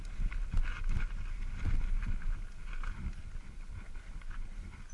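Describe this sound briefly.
Mountain bike descending a bumpy dirt trail at speed: tyres rumbling over the ground, the frame and components rattling with frequent knocks, and a steady low rumble on the microphone.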